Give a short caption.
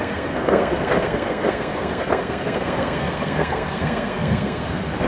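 Car ferry's engines and propellers running hard as it manoeuvres to berth stern-first, with a steady hum and churning propeller wash.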